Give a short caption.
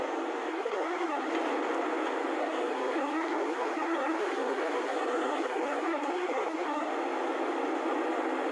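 Volvo crawler excavator's diesel engine running steadily under digging and loading work.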